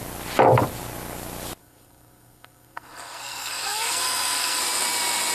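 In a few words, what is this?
chainsaw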